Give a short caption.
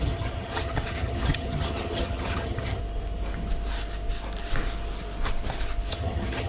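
Crochet hook working thick t-shirt yarn stitch after stitch in single crochet: irregular soft rubbing and small clicks as the hook goes through the loops and pulls the yarn through, a few of them sharper.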